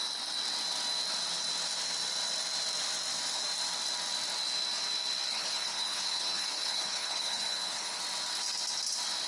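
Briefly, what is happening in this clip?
Fully automatic tortilla machine running.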